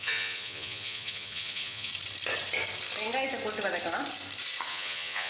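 Hot oil sizzling in a stainless steel pot as the seasoning fries. The sizzle grows louder about four and a half seconds in, as chopped onions are tipped into the pot.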